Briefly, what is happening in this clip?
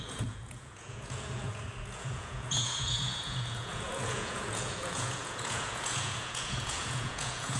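Table tennis ball clicking off the bats and table during rallies, over the steady background noise of a large sports hall. Several short high squeaks come and go.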